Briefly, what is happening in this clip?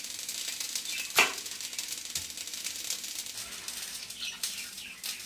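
Chicken frying in a saj, a domed iron pan: a steady sizzle with crackles and pops, and a few sharp knocks of a utensil against the pan.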